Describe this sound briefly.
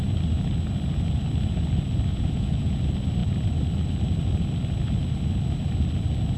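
Helicopter noise heard from inside the cabin in flight: a steady, unbroken low rumble of rotor and engine.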